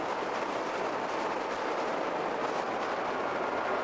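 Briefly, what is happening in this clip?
Steady wind and road roar on a camera mounted on the roof of a moving 1990 Mazda Miata.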